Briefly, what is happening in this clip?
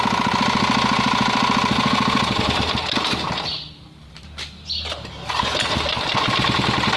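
Clicks and knocks of parts being fitted.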